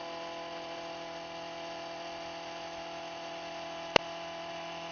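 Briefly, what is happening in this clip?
Small gas engine of a string-trimmer powerhead running steadily at high speed, driving a toothed edger blade cutting along the edge of sod.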